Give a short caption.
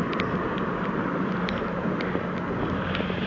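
Steady outdoor background noise with a low hum, like distant traffic or an engine, and scattered faint ticks.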